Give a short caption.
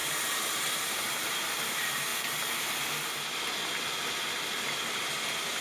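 Large vertical band saw running and sawing a log lengthwise: a loud, steady hiss from the blade with a high-pitched whine, and the belt drive and pulley turning underneath.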